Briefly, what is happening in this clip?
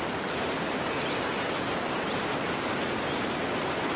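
Wind blowing steadily through forest trees, a continuous rustling hiss of leaves and branches with no gusts or lulls.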